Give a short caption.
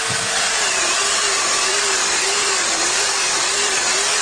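A handheld Wagner electric paint sprayer spraying Plasti Dip. It runs with a steady rushing hiss and a motor whine that repeatedly dips and wavers in pitch.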